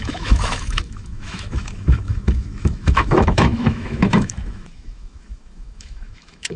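Water splashing and a run of knocks and clatter against a bass boat as a smallmouth bass is landed by hand. The noise stops about four and a half seconds in, leaving it quieter apart from one sharp click near the end.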